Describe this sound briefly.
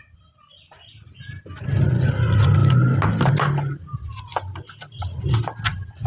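Steel wood chisel, pushed by hand into the drilled holes of a mortise in a timber beam, prying and paring out the wood left between the holes: a series of sharp clicks and cracks of wood fibres snapping.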